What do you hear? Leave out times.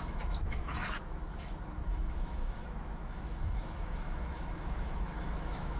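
Aerosol spray-paint can hissing in short bursts.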